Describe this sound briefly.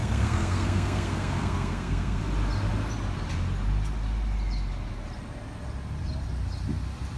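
Road traffic: motor vehicle engines running and tyres rolling in a steady low rumble.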